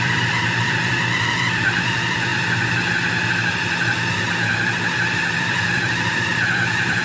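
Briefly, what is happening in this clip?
Electric food chopper's motor running steadily as it grinds beef and sago-flour meatball dough.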